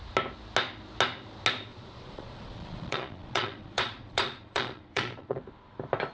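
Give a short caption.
Wooden mallet tapping a handmade steel door bolt to drive it into its tight-fitting recess in an oak door.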